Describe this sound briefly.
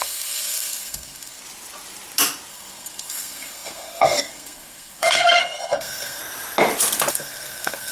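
Broccoli and cauliflower frying in a nonstick pan: a steady sizzle with knocks and scrapes of a spatula stirring.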